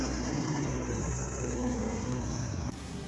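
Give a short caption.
Outdoor street noise with motor vehicles running, among them motorized tricycles, and a heavy low rumble.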